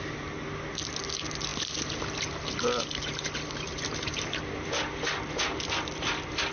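Rust-tinged rinse water gushing out of a motorcycle fuel tank's filler neck and splashing onto concrete, a continuous spatter that starts about half a second in and tails off just before the end.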